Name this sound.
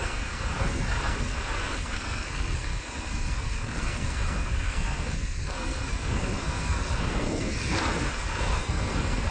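mountain bike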